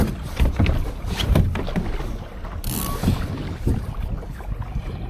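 Laser dinghy sailing: water slapping and splashing against the hull in irregular bursts over a low rumble of wind buffeting the microphone, with a brief hiss of spray about two and a half seconds in.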